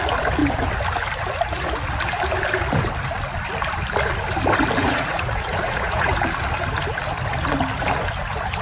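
Shallow river current flowing and trickling, with many small water ticks and splashes. A sharp tap about two and a half seconds in.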